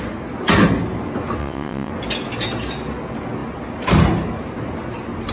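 Hand-operated screw press with a long swing bar, its screw and die coming down in two heavy metal knocks about three and a half seconds apart. Lighter metal clicks and clatter come between the knocks.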